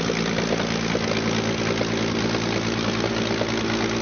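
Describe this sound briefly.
Rolls-Royce Griffon V12 aero engine of a P-51 Mustang racer running steadily on a ground test run, its propeller turning: the first run of the freshly rebuilt engine.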